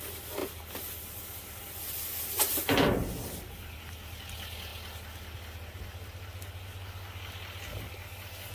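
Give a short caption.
A steady low mechanical hum, like an engine idling.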